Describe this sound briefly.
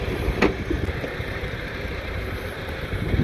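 MAN truck's diesel engine idling steadily.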